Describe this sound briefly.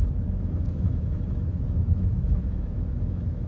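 Car driving slowly along a street, heard from inside the cabin.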